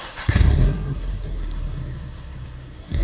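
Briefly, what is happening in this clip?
Peugeot RCZ R's turbocharged 1.6 THP four-cylinder revved repeatedly at a standstill through its twin exhausts.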